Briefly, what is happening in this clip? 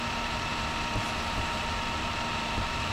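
Steady background hiss with a faint constant electrical whine of several high steady tones, typical of a low-quality computer or webcam microphone picking up its own noise.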